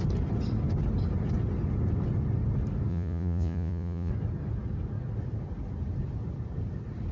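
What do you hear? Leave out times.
Car cabin road noise while driving slowly in city traffic: a steady low rumble of engine and tyres, heard from inside the car.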